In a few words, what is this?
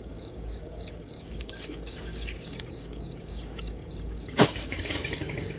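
insect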